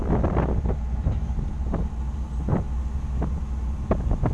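Wind buffeting the microphone on the deck of a ship underway, over a steady low hum from the vessel's engine, with a string of short gusty thumps in the second half.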